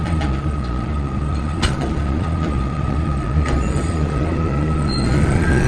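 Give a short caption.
Natural-gas automated side-loader garbage truck working at the curb: engine running with a steady high whine, and several sharp air-brake hisses.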